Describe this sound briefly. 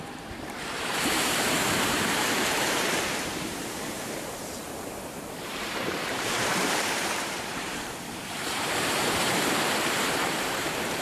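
Ocean surf in shallow water.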